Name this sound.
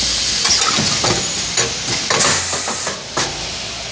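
packing machine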